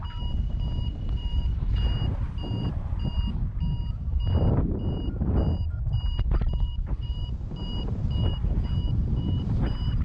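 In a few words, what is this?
variometer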